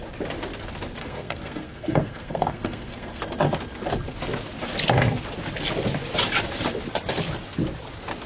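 Rain pattering, with steady wind-like noise and irregular knocks and rustles of close handling.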